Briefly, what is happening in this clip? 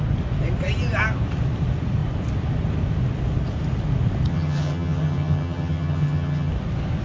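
Steady low outdoor rumble of wind and distant vehicle noise.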